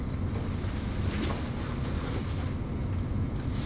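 Steady low background rumble, with a brief soft hiss about one and a half seconds in and another near the end.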